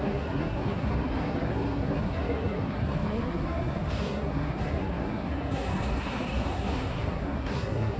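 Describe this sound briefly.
Enclosed autorack cars of a long freight train rolling past: a steady rumble of steel wheels on the rails.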